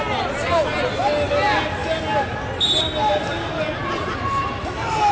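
Several voices shouting and calling over each other in a large, echoing arena, typical of coaches and spectators at a wrestling mat. A short, high referee's whistle blast comes about two and a half seconds in, stopping the action for a caution.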